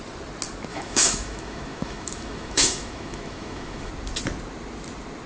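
Red metallic foil gift wrap and curling ribbon crinkling as a present is untied and unwrapped, with two loud sharp crackles, about half a second in and again just under two and a half seconds in, and a few fainter rustles.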